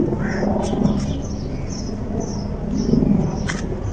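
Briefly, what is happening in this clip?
Small birds chirping over and over in short high calls.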